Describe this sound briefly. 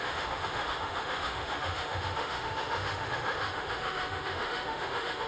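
HO scale model passenger trains running on the layout's track: a steady rolling noise of wheels and motors, with no distinct events.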